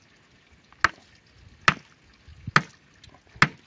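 Small hammer striking a granite stone four times, evenly spaced a little under a second apart, each blow a sharp crack with a short ring. He is knocking it to split the stone along a chosen line.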